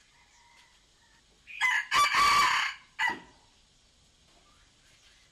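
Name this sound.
rooster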